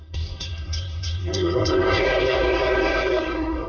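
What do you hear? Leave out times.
Diesel locomotive air horn sounding over the low rumble of the approaching locomotives.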